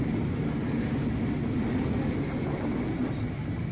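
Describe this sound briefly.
Steady loud running rumble of a diesel railcar in motion, heard from inside the carriage through an open window.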